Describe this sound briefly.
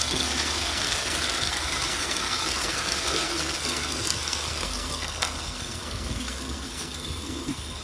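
Live-steam coal-fired garden-railway locomotive hissing steadily as it runs, the hiss fading away over the first two-thirds.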